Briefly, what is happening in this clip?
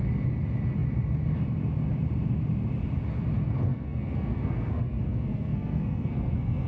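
Tokaido Shinkansen bullet train running at speed, heard inside the passenger cabin.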